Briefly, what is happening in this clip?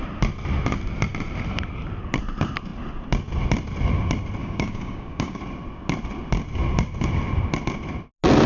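Daytime aerial firecrackers of a Fallas mascletà-style display banging and crackling overhead in quick, irregular strings, with crowd voices underneath.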